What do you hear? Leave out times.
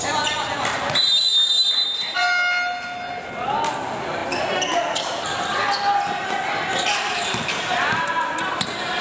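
Live basketball game sound in a large gym: the ball bouncing on the court under voices of players and spectators shouting.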